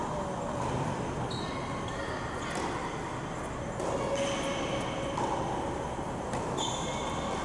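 Tennis rally on an indoor hard court: several sharp racket-on-ball hits a second or more apart, with short high squeaks of shoes on the court. A steady hum of the large hall runs underneath.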